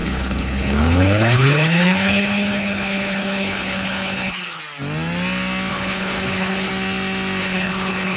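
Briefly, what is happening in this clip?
Mitsubishi TL23 23cc two-stroke brush cutter engine revving from idle up to full throttle and holding there.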